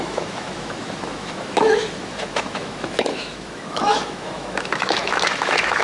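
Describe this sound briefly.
Tennis rally on a hardcourt.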